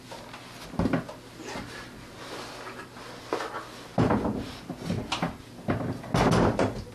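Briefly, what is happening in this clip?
Knocks and bumps of a Celestron CPC 11 EdgeHD telescope being set down into a plastic DeWalt tool box case.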